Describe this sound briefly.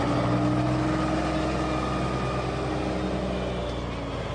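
Deutz-Fahr farm tractor's diesel engine working close by.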